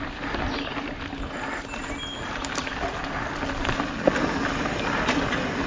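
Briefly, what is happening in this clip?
Mountain bike ridden fast down dirt singletrack: tyres rolling over dirt and leaf litter, with the chain and frame rattling and knocking over bumps and a steady low hum under it.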